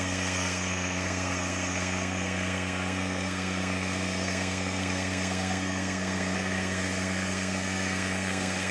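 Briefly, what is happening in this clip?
Big Bud four-wheel-drive tractor's large diesel engine running hard, a steady, deep drone.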